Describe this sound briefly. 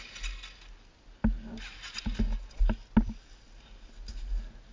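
Scattered knocks and taps with two brief rustling bursts around the motorcycle while it stands stopped on the rock, without an engine note: handling noise of the rider and the bike.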